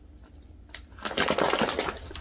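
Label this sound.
plastic bag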